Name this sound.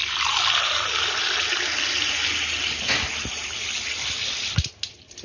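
water tap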